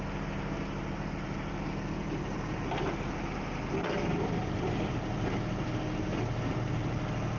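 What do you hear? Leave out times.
Tractor engine running steadily.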